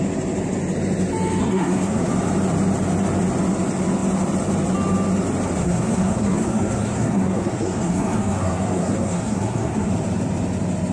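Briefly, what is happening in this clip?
Kubota combine harvester running steadily: a loud, even machine noise with a low hum underneath.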